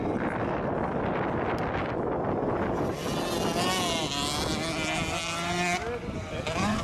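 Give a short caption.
Motocross bikes' engines revving and changing pitch as they ride round the track, under heavy wind buffeting the microphone.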